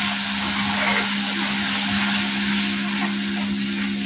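Tomato-and-spice gravy sizzling steadily in a kadai on a high gas flame as a wooden spoon stirs it, over a steady low hum.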